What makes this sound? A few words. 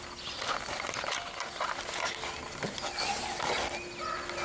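knocks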